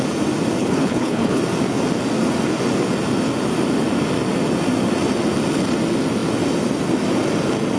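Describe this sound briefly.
Korean launch vehicle (Nuri) third-stage 7-tonne-class kerosene–liquid-oxygen rocket engine firing steadily during a long hot-fire test: a continuous, even rushing noise that holds one level without change.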